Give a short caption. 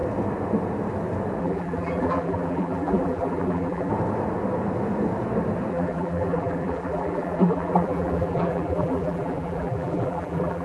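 Fukui Railway Fukubu Line tram running, heard from inside the car: a steady rumble of motors and wheels on the rails, with a few short sharp clicks.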